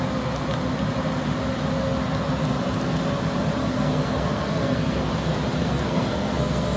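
Caterpillar MH3022 wheeled material handler's diesel engine idling, a steady low hum. A faint high whine joins near the end.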